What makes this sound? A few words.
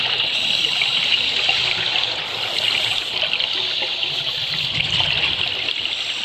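scuba bubbles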